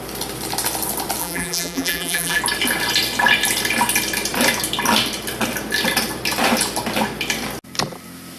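Thick fermented chili sauce being poured and worked through a wire-mesh strainer: wet dripping and slopping with irregular scraping against the mesh. It cuts off suddenly near the end.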